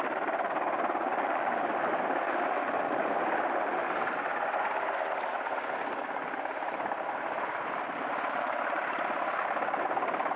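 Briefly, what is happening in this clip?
UH-60 Black Hawk helicopter hovering low over water while dipping its long-line water bucket: steady rotor and turbine noise throughout.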